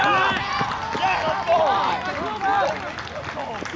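Several voices shouting and cheering at once, overlapping, a reaction to a diving catch in the outfield; loudest in the first two seconds, then fading.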